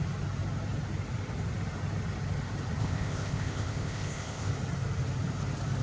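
A steady low hum with a background hiss, like a motor engine running out of sight.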